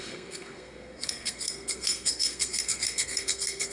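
Scissors snipping rapidly, about seven clicks a second, starting about a second in, over a faint steady hum.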